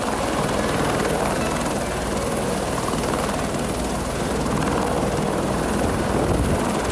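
Tour helicopter hovering and setting down close by: loud, steady rotor and turbine noise with a thin high turbine whine, and rotor downwash gusting over the microphone.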